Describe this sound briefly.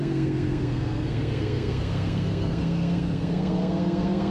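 2021 Aprilia RSV4 Factory's V4 engine, heard from the bike, revving up and easing off over and over as it is ridden hard through a run of bends.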